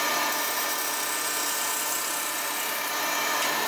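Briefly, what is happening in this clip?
Bandsaw with a 1/2-inch, 18-teeth-per-inch blade ripping thin strips from a zebrawood board.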